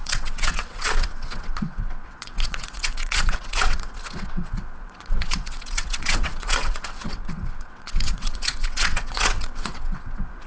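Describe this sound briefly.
Trading card packs being handled: cards squared and set down onto a stack on a table, and packs opened, giving irregular sharp taps and clicks.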